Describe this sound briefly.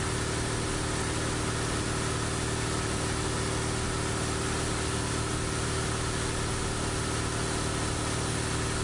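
Cessna 172's piston engine and propeller droning steadily in cruise, heard inside the cabin with a rushing hiss of airflow.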